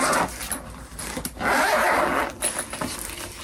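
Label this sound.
zipper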